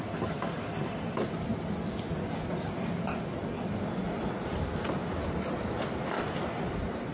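Insects chirping in a steady, rapid pulsing rhythm, about four high-pitched pulses a second, over a constant high hiss. A sharp knock about one and a half seconds in, and another, softer one near the end.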